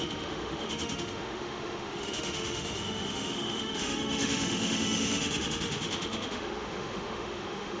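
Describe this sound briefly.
Small bench metal lathe running, its turning tool cutting a thin brass screw shaft held in a six-jaw chuck: a steady motor and spindle running, with a higher hiss of the cut coming and going in about four passes.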